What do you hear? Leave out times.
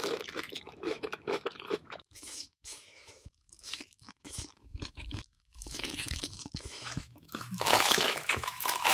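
Close-miked eating sounds: chicken being bitten and chewed.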